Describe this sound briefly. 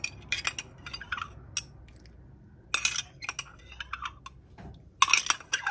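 Cookie dough being mixed by hand in a glass bowl.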